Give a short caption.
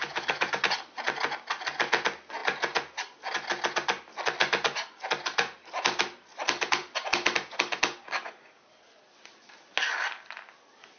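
Chef's knife chopping leeks on a plastic cutting board.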